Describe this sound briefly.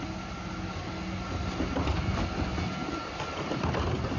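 Dennis Elite 6 refuse truck running at the kerb while its split bin lifters tip wheelie bins of recycling into the hopper: a steady engine hum with several loud clattering crashes of bins and tipped cans and bottles.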